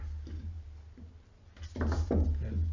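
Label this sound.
sandpaper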